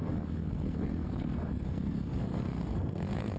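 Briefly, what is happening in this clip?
A 250cc four-stroke motocross bike's single-cylinder engine running continuously while riding, its revs wavering up and down, with wind noise on the microphone.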